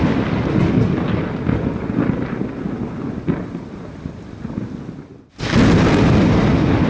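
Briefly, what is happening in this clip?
Thunderstorm with rain.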